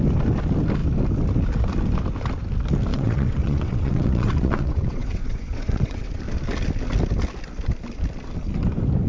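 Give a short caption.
Giant Reign mountain bike ridden fast downhill on a dirt trail: steady wind rush on the microphone and tyre noise, with frequent clicks and knocks as the bike rattles over bumps.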